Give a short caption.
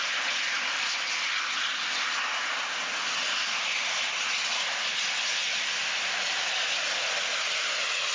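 Bulleid rebuilt Pacific steam locomotive 34028 'Eddystone' working a passenger train past at close range, its exhaust and running gear loud and continuous.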